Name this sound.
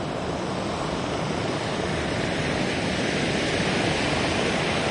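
surf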